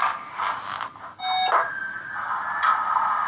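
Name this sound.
model train sound decoder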